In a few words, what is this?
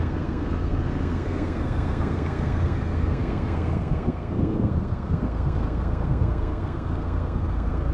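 diesel engine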